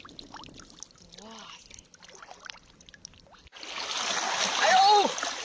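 Shallow water lapping with small splashes. About two-thirds of the way through, louder rushing of surf washing over rocks starts abruptly, with a short vocal exclamation over it.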